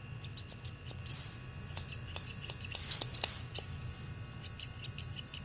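Curved grooming shears snipping the hair around a small dog's back paw pad: faint, quick snips in short runs.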